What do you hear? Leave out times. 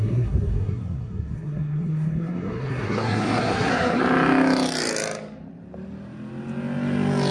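A car engine accelerating hard.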